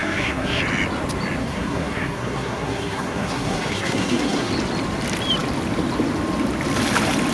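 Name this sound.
duck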